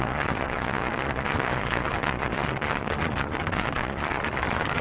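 Steady rushing noise of wind buffeting the microphone, with no distinct firework bang standing out.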